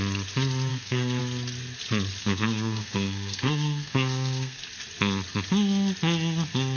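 A low voice humming a cheerful tune in short, separate notes, about two a second, while hands are scrubbed in soapy water. Under the humming runs a faint crackly fizz of suds.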